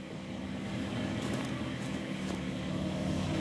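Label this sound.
car engine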